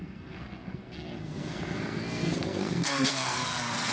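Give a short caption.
Dirt bike engine revving hard.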